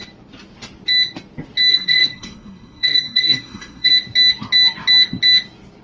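Cosori air fryer's touch control panel beeping as its buttons are tapped: about a dozen short, high, identical beeps, some in quick runs. The beeps come as the cooking time is stepped down from 15 to 5 minutes at 400°F.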